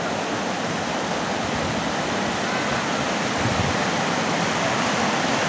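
Shallow rocky forest stream rushing over stones and small rapids: a steady, even rush of water.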